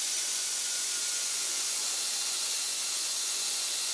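Pneumatic air ratchet running on a nut: a loud, even hiss of exhaust air with a faint motor whine, stopping near the end.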